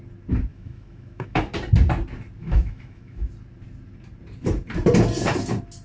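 Kitchen cupboard and utensil handling: a string of separate knocks and bumps, then a longer clatter of things being moved about five seconds in.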